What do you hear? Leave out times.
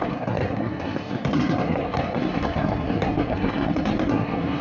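Fireworks going off in many places across a city at once: a continuous barrage of overlapping bangs, crackles and pops, with louder, sharper reports standing out now and then.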